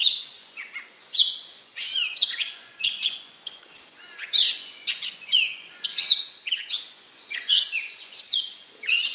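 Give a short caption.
Gray catbird singing: a long, rambling run of varied short phrases, whistles, squeaky notes and quick up-and-down sweeps, with only brief pauses between them.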